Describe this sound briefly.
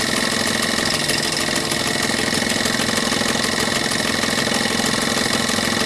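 Two small live-steam model engines running together, a Mamod steam tractor and an old German vertical-boiler steam engine: a steady mechanical running sound with a constant hiss and no change in pace.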